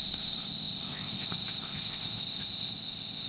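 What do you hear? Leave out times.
A steady, high-pitched insect chorus, crickets trilling without a break at one unchanging pitch.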